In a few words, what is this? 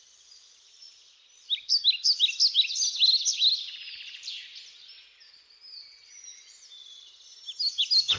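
bird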